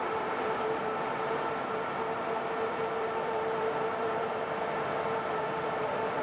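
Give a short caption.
EP2K DC electric locomotive pulling away slowly with a passenger train: a steady electric whine of several held tones over a broad running noise.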